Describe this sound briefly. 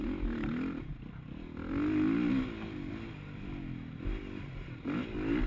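Dirt bike engine revving up and down as the throttle is opened and closed on a rough trail.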